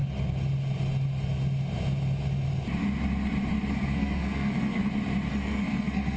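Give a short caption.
The B-29 Superfortress's four Wright R-3350 eighteen-cylinder radial engines and propellers droning steadily in cruise flight, heard inside the glazed nose.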